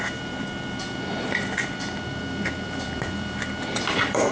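Light clicks and taps of small plastic toy parts and a yellow plastic Kinder Surprise capsule being handled, with a sharp click near three and a half seconds in and a short cluster of louder clicks near the end.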